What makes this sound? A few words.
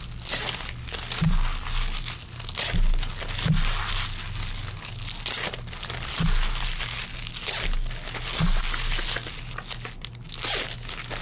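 card pack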